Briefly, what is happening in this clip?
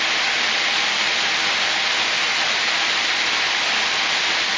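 Main spindle of an Okuma Multus B300 CNC lathe running steadily at 2,500 RPM: an even whirring hiss with faint steady hum tones underneath.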